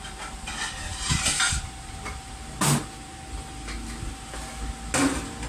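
Kitchen clatter of a plate being handled: light clinks, a sharp knock about two and a half seconds in and two more sharp knocks near the end.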